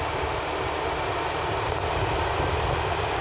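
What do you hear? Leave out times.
Road and engine noise of a moving car heard from inside the cabin.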